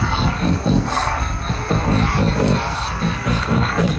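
An insect chirping in a steady, even rhythm, about three high chirps a second, over low irregular rumbling.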